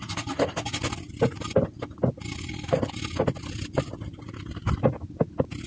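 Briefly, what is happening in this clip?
Steel wire brush scrubbing a rusty axe head in soapy water, in spells of scratchy brushing. Sharp knocks scattered throughout.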